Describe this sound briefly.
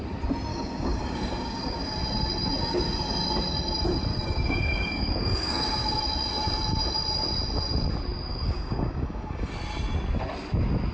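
Steel train wheels squealing on curved track, high-pitched over a low rail rumble.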